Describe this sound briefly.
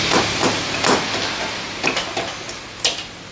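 Scattered metal clanks, clicks and knocks from handling a manual steel-rule die bending machine: its lever worked and its metal parts and tool case moved.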